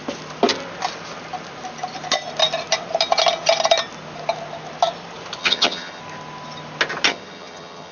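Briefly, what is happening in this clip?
Small biomass fire in a sawdust TLUD stove crackling and popping.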